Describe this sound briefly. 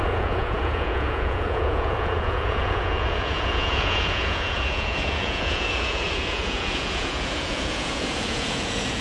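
British Airways Boeing 747-400's four Rolls-Royce RB211 jet engines at take-off thrust during the take-off roll.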